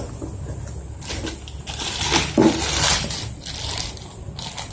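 A clear plastic bag of paint crinkling and rustling as it is handled and opened by hand. The rustle comes in several irregular bursts and is loudest a little past the middle.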